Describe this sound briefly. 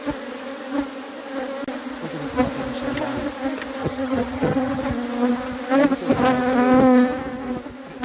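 Many honey bees buzzing around an opened hive.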